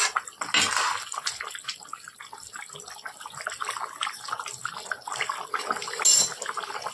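Metal ladle stirring thick chicken curry in a metal kadai, the liquid sloshing at the start and again about half a second in. Then the curry bubbles at a simmer with a steady patter of small pops, a louder burst about five and a half seconds in, and it stops shortly before the end.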